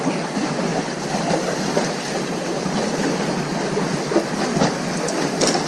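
Steady rushing wash of sea waves at the shore, with a few light clicks near the end.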